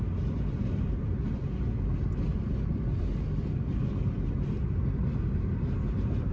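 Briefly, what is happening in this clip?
Car driving, a steady low road and engine rumble.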